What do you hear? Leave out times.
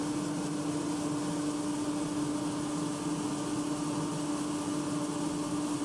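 Combine harvester running steadily: a constant machine hum with one strong steady tone under a wide hiss, while threshed barley grain pours from its chute into the grain tank.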